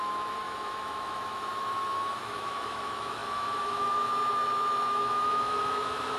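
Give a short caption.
Old Electrolux brushed universal motor, run straight through its brushes from a Variac, speeding up.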